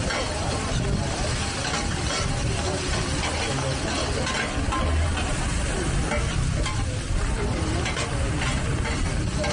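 Egg frying in oil in a large wok, with a steady sizzle. Two metal spatulas scrape and clink against the pan again and again as the cook stirs.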